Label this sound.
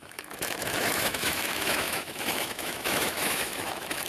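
plastic bag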